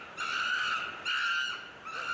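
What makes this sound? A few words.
chimpanzee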